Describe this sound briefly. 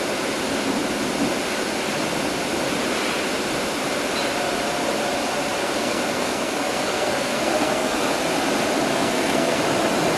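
Metro train running, heard from inside the carriage: a steady rumble and rattle of the car.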